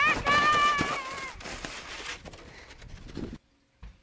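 A child's high-pitched squeal, wavering in pitch, lasting about the first second, then a steady hiss of a plastic snow saucer sliding over snow, which cuts off suddenly near the end.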